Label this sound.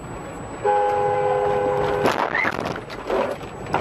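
car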